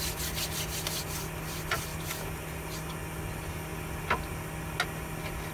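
Closed Ridge Monkey pan cooking buttered bread and egg over a gas burner: faint crackling from inside the pan over a steady low hum. Three sharp ticks come about one and a half, four and four and a half seconds in.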